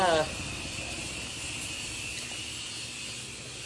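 A steady, low engine-like hum from a vehicle, fading slightly toward the end.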